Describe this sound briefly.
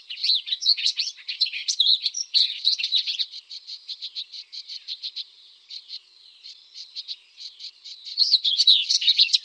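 A dense chorus of small birds chirping and trilling, high-pitched, with rapid pulsed trills throughout.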